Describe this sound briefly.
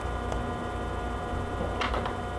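Steady electrical mains hum with several fixed tones over a low hiss.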